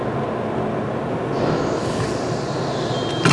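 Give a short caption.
PDQ LaserWash 4000 touchless automatic car wash heard from inside the car.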